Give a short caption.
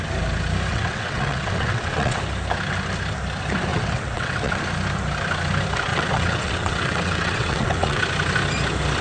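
Land Rover Defender 90's Td5 diesel engine running slowly as it crawls down a steep rocky trail, its steady note growing louder as it nears.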